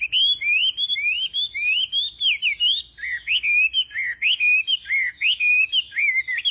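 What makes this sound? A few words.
songbird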